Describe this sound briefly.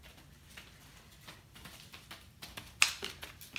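A dog's feet clicking and tapping as it walks about.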